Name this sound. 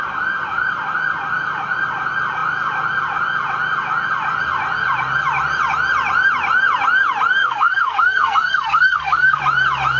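siren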